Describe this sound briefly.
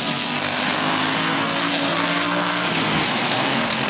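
Several racing ride-on lawn mower engines running hard together. Their pitch rises and falls over and over as the throttles open and close through the race.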